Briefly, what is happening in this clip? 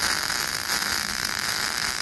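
MIG welder laying a bead on steel tube.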